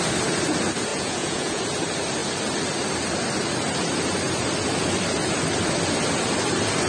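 Waterfall: water rushing steadily over sandstone ledges and sheeting across the flat rock, an even, unbroken rush.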